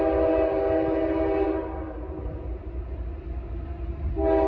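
CSX freight locomotive's air horn sounding for a grade crossing: one long blast of about two seconds made of several pitches at once, then a second blast starting near the end.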